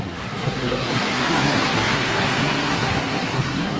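Small waves washing onto a sandy beach: a steady rush of surf that swells about a second in.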